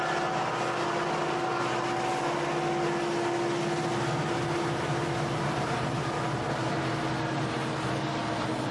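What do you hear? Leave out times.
Manifest freight train passing slowly as it climbs.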